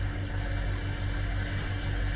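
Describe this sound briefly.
The vacuum toilet unit of a passenger railway car runs and pumps steadily, making a hum with a fast, even low pulsing.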